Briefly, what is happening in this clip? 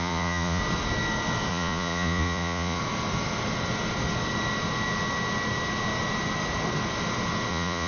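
Haas 5-axis CNC machining center's spindle whining at a steady high speed over a steady noise.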